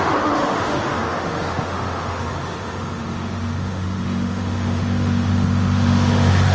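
Motor vehicle engine sound: a broad whoosh at the start that fades over a couple of seconds, then a steady low engine hum that grows louder through the second half.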